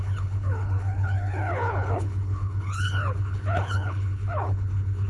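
Four-day-old newborn puppies whimpering and squealing: a string of short, high cries that rise and fall in pitch, over a steady low hum.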